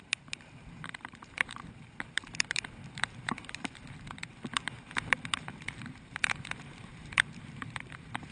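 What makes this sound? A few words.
rain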